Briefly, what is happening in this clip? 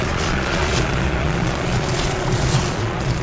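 Cardboard box and paper wrapping rustling and crinkling as the box is opened and unwrapped, with scattered crackles, over a steady low hum.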